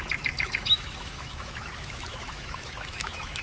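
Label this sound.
bird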